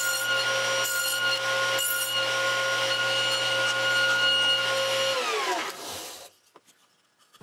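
Table saw running while a board is pushed through it on a crosscut sled, taking repeated passes to clear out a cross-halving notch. About five seconds in, the saw is switched off and its pitch falls as the blade spins down.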